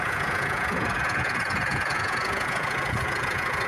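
Massey Ferguson 385 tractor's four-cylinder diesel engine running steadily at low speed as the tractor moves slowly along a farm track.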